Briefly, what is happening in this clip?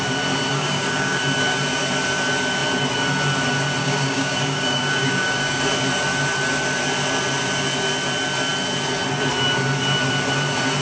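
Workforce electric leaf blower running steadily with a high whine, blowing loose cellulose insulation through a wet-dry vac hose into a wall cavity. The whine shifts slightly in pitch a few times.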